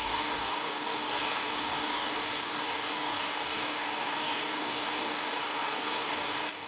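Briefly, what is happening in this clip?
TOS FNK 2 universal milling machine running with its spindle turning: a steady motor and gearbox hum with a constant whine.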